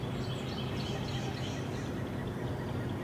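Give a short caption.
Birds chirping in quick repeated series.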